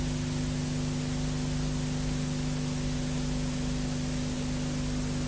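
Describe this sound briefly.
Steady hiss with a low, steady hum underneath: the background noise of a VHS tape transfer, with no soundtrack playing.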